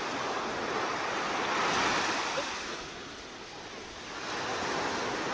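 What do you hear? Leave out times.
Surf breaking and washing up a beach.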